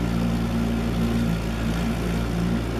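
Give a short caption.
1957 Johnson 18 hp Sea-Horse two-cylinder two-stroke outboard running at low throttle.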